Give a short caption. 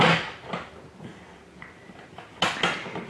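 Large plastic toy dump truck knocking and rattling against a wooden floor as it is tipped onto its side and pushed about: a few sharp knocks.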